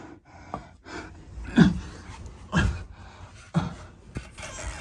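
A man breathing hard close to the microphone, with heavy breaths roughly once a second.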